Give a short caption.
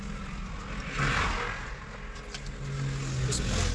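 Motor vehicle noise: a steady low engine rumble.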